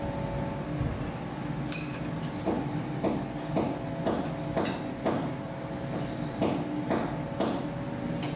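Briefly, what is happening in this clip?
Spoons and forks clinking and scraping on ceramic plates during a meal, over a steady mechanical hum.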